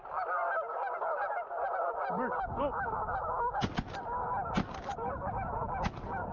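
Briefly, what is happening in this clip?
A large flock of Canada geese honking in a dense, continuous chorus. Wind rumbles on the microphone at times, and there are scattered sharp clicks.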